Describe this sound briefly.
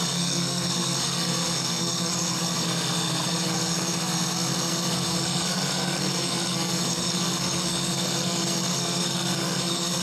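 The six brushless motors and propellers of a CarbonCore Y6 multirotor running steadily in flight, heard up close from the airframe itself: a loud, even buzzing hum with layered overtones.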